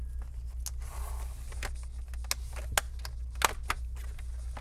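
Plastic snap clips of a laptop's bottom cover popping loose as the cover is pried up by hand: a handful of sharp clicks, the loudest about three and a half seconds in, over a steady low hum.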